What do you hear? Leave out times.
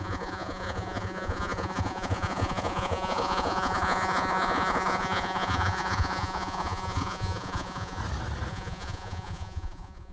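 A large-scale garden-railway model train, a steam locomotive with tender and passenger car, rolling past on its track.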